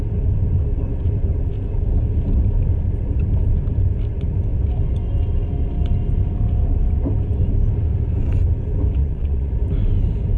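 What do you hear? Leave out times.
Passenger train carriage running at speed: a steady low rumble of wheels on the rails, with scattered short clicks and knocks.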